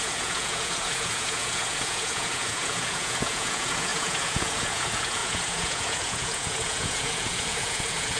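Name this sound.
flowing water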